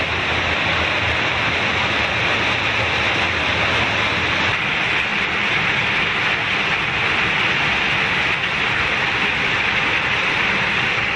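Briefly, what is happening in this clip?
Loud, steady rush of water.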